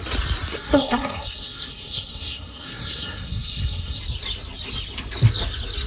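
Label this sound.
puppies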